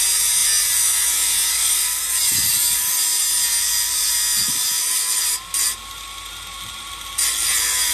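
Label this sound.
angle grinder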